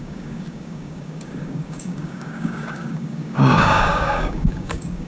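A man's heavy sigh, a short breathy exhale, about two-thirds of the way in, followed by a sharp click.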